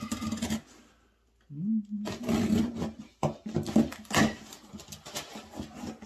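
Cardboard box being handled and its packing tape slit with a pocket knife: scraping, rustling and a few sharp knocks, over a low steady hum. The sound cuts out for about a second near the start.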